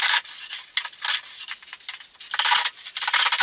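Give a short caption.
A hand tool stroked again and again along the edge of a wooden board, a dry rubbing sound.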